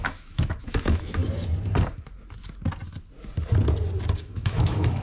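A white cabinet drawer sliding shut, with a string of sharp knocks, and the next drawer being pulled open.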